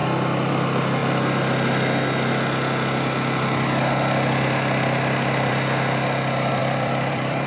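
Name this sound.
generator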